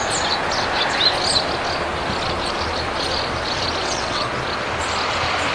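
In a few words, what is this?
bird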